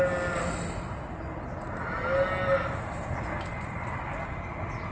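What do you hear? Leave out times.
Farm animals calling.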